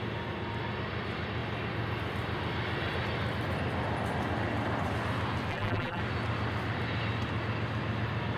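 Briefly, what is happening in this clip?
Freight trains rolling slowly over steel railway bridges: a steady rumble of diesel locomotive engines and wheels.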